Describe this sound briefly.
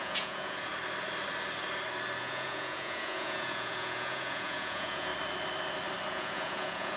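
Saitej 14-inch (355 mm) red abrasive cut-off wheel on a chop saw grinding steadily through a clamped solid round metal bar, a loud, even, harsh hiss with the saw's motor running under load.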